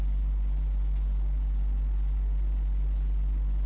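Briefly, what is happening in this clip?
Steady low rumble of a moving passenger train, heard from an open coach door, with no distinct wheel clicks and no change in level.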